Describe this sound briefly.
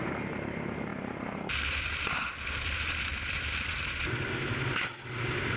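Kamov Ka-52 attack helicopter in flight: the steady noise of its coaxial rotors and turbine engines, changing abruptly several times, with a steady whine during the stretch heard from inside the cockpit.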